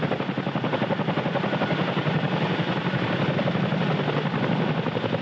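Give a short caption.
Boeing CH-47F Chinook's tandem rotors and twin turboshaft engines running loud and steady while hovering low and flying past, a continuous dense blade chop with a faint steady turbine whine above it.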